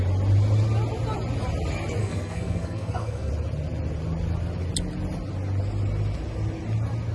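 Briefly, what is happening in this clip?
City street traffic: a steady low rumble of passing car and motorbike engines.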